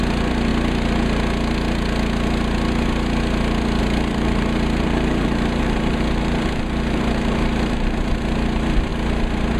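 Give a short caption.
Portable band sawmill's gas engine running steadily.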